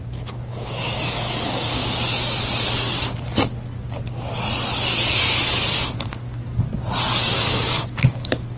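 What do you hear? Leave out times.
Paper transfer mask being peeled off a dry-applied vinyl hood graphic in several long ripping pulls with short pauses between them, ending in a run of quick crackles.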